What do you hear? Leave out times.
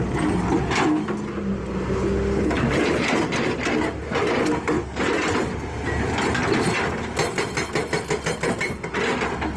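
Excavator-mounted hydraulic rock breaker hammering rock.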